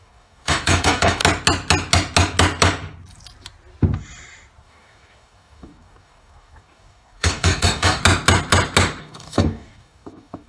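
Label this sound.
hammer and chisel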